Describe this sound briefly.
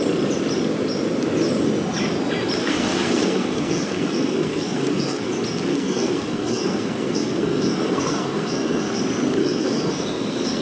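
Woodland ambience: a steady low rush under a high chirping that repeats evenly throughout.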